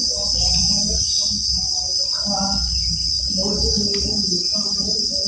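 Steady, high-pitched chirring of insects such as crickets, over a fainter, lower pitched sound.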